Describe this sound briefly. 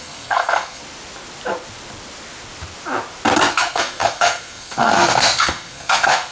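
A baby mouthing and squeezing a latex balloon: short squeaky rubbing noises.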